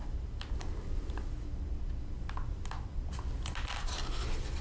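Pages of a large picture book being handled and turned: faint paper rustles and small taps, a few more of them in the second half.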